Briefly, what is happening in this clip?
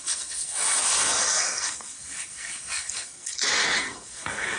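A person breathing.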